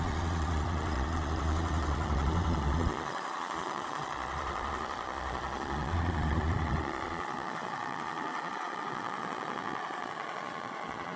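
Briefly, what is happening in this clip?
Case 970 tractor engine idling steadily.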